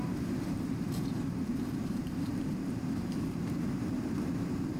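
Steady low cabin rumble of a Boeing 777-300ER taxiing, its GE90-115B engines at low taxi thrust and the airframe rolling along the taxiway.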